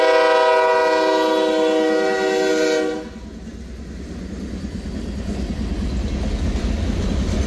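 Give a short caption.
Norfolk Southern diesel freight locomotive's horn sounding three loud blasts, long, short and long, after a fainter opening tone. As the locomotive passes, its engine and the freight cars' wheels rumble and click along the rails, growing louder.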